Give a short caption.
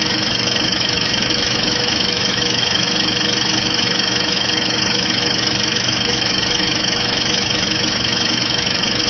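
Steady hiss with a few faint, even hum tones underneath and no distinct sounds: the noise floor of an old home-movie film soundtrack.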